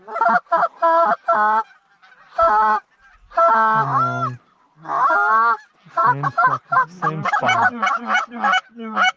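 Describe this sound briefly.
Canada goose calls blown by hunters to lure geese in.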